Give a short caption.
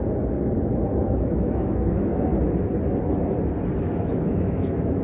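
Steady low outdoor rumble.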